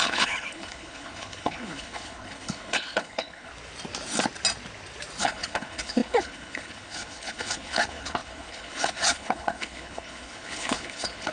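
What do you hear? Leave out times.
Wooden pestle pounding in a wooden mortar, grinding fresh chili with salt and seasoning into a chili sauce.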